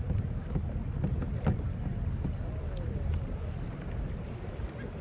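Wind buffeting the microphone over water swishing along the hull of a pedal-driven kayak under way, with a single sharp click about one and a half seconds in.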